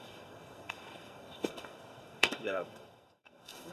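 A baseball smacking into a catcher's mitt with a sharp pop about two and a half seconds in, the loudest sound, preceded by a couple of fainter clicks. The sound cuts out briefly near the end.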